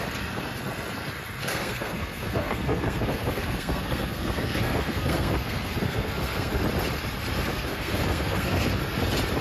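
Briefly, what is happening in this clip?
International Harvester 956XL tractor's six-cylinder diesel engine running steadily under load as it pulls a New Holland small square baler through hay, with wind buffeting the microphone.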